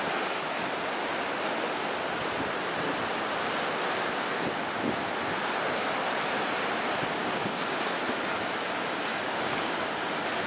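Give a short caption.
Sea waves breaking and washing over a rocky shore: a steady, continuous rush of surf with no single crash standing out.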